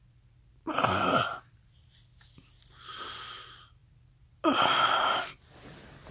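A person takes three long, heavy, wheezy breaths: loud, then faint, then loud again. The first ends in a low, falling groan.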